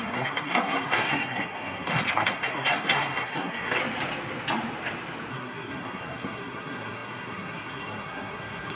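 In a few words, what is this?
dump truck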